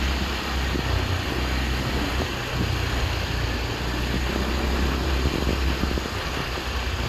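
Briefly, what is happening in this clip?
Riding on a motorcycle or scooter: a steady low engine and road drone that shifts a little in pitch as the speed changes.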